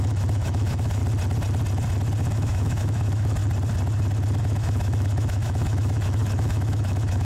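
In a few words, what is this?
motorcycle engine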